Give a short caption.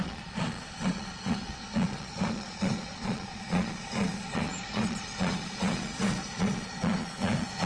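BR Standard Class 4 2-6-4T steam locomotive 80136 pulling away with a train.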